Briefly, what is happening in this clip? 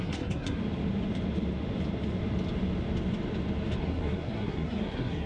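Steady cabin noise inside a Boeing 737-800 taxiing: its CFM56 engines running at low taxi power under the rush of cabin air, with a low hum that holds steady throughout.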